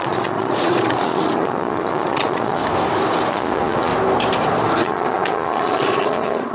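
Paper rustling and crinkling as an envelope is handled, opened and a folded letter drawn out and unfolded, with many small crackles; it eases off near the end.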